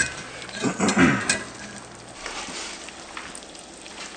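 Eggs frying in butter and oil in a cast iron skillet: a steady sizzle with small crackles and pops. A short bit of voice is heard about a second in.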